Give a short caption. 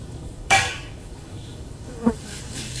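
Spatula clattering and scraping against a wok and a mortar during stir-frying, about seven separate knocks and scrapes, some with a short metallic ring, over a steady background hum.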